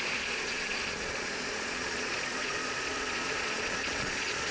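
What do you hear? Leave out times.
Go-kart engine running under the onboard camera, its pitch rising and falling with speed through the corners, over a dense buzzing rattle of vibration.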